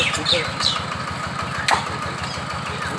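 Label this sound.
cleaver chop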